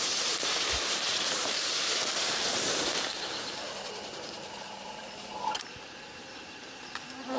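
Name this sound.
grass rustling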